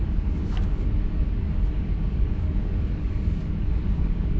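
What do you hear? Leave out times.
Running noise inside a V set intercity electric train carriage in motion: a steady low rumble.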